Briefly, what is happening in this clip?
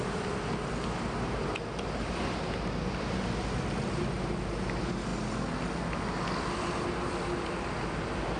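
Steady traffic on a busy highway, cars and motorbikes passing.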